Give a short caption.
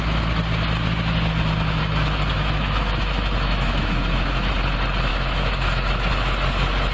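John Deere 8870 4WD tractor's six-cylinder diesel engine running at a steady speed as the tractor drives.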